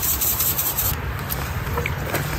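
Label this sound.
spice shaker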